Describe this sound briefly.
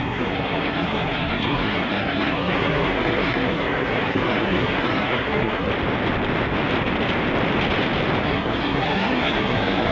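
Steady rush of wind on the microphone of a camera mounted on a road bike's handlebars while riding at speed.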